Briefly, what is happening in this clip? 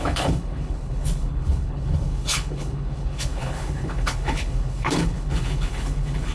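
Cardboard card box being opened and handled with gloved hands: scattered light knocks and scrapes of the lid and foam insert over a low steady hum.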